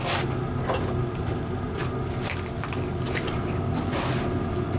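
Hands rummaging on a workbench: a few short rustles and light clicks of small items being picked up and handled, over a steady low hum.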